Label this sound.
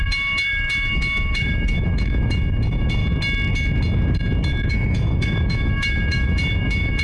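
steam locomotive whistle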